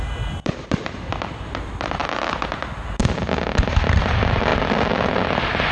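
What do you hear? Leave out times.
Fireworks display.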